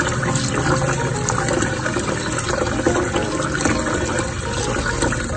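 Kitchen tap running into a metal pot of rice in a stainless steel sink while the rice is rinsed by hand: a steady splashing of water.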